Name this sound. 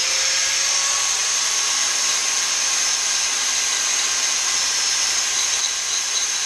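belt sander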